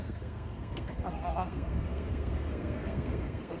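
Steady low rumble of wind buffeting the microphone and road and traffic noise, heard while riding on a two-wheeler along a street. A brief wavering voice-like sound comes about one and a half seconds in.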